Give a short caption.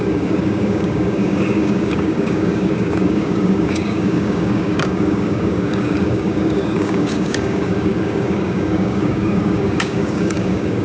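Steady droning rumble of a shop space heater running, with about half a dozen sharp clicks scattered through it as the A/C line fittings on the expansion valve are worked free by hand.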